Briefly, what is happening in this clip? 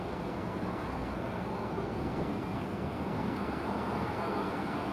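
MTR Tung Chung line A-train, an electric multiple unit, running steadily, heard from inside the carriage as a continuous rumble and rolling noise.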